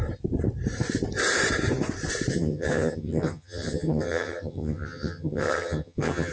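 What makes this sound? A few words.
breathing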